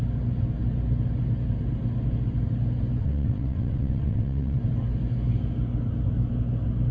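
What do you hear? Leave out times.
Dometic 13.5K BTU rooftop air conditioner running, a steady low hum that does not change.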